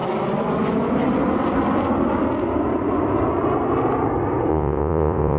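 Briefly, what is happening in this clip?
Loud, steady jet roar from a formation of an F-22 Raptor, an F-35A and an F-86 Sabre flying past, its tone slowly sweeping as the aircraft move across.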